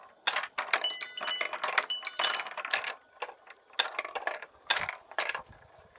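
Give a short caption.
Metal marbles rolling and clattering through a wooden marble machine.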